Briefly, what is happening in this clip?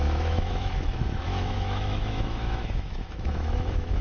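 Dirt bike engine running and revving up and down as the bike is ridden, heard from a camera mounted low on the bike itself, with heavy wind rumble on the microphone.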